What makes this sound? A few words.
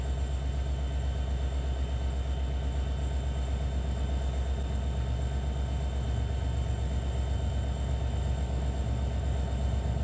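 diesel locomotive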